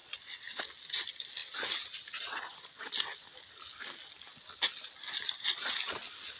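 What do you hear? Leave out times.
Footsteps crunching through dry fallen leaves and brushing past brittle twigs and dead vines: an irregular run of crackles and rustles.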